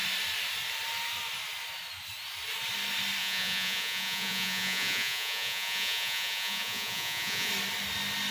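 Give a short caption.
Steady whirring and hiss of a motor-driven machine, with a few brief dips in level.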